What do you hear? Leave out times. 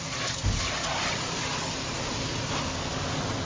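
High-pressure water jet from a pressure-washer wand hissing against a car's underbody, over a steady motor hum.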